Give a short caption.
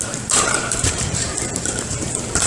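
Pickleball paddles striking the hollow plastic ball, with the ball bouncing on a hardwood gym floor: a string of sharp pops at uneven intervals, some with a short ringing tone.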